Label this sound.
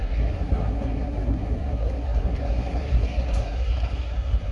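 arc welding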